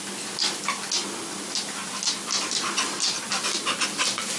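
Staffordshire bull terrier panting quickly and faintly, short breaths about four a second: fear panting, the dog being petrified of fireworks.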